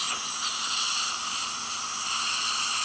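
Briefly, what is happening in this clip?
Ultrasonic dental scaler removing tartar from teeth, its water spray and the dental suction tube making a steady hiss with a faint steady hum underneath.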